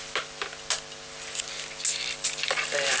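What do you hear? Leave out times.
Handling noise from a handheld camera being moved about and turned around: scattered clicks and knocks.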